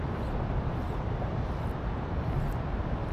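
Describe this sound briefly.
Steady, even rushing of flowing river water, with a few faint high clicks.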